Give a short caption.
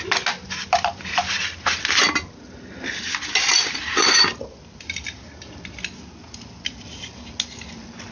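Handling noise as cast-concrete blocks with plastic pipe stubs are shifted on a plastic-sheeted table and a metal vernier caliper is set against one: rustling and scraping with light metallic clicks.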